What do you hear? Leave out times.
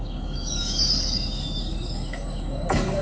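Steady outdoor background noise with faint bird chirps.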